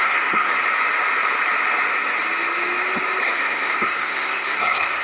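Steady rushing noise of a running machine, with a few faint clicks and taps from hands working the fitting on the radiator's bottom transmission cooler line.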